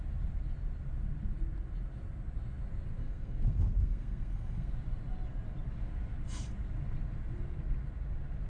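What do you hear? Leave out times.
Steady low rumble of a car's engine and tyres on a paved road, heard from inside the cabin while driving.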